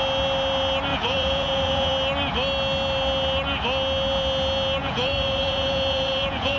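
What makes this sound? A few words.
commentator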